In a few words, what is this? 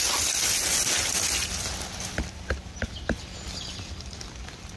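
forest floor litter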